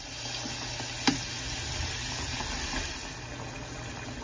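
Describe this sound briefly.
Spring rolls deep-frying in hot oil in a stainless steel pot.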